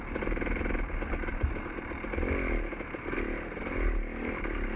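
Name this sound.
dirt bike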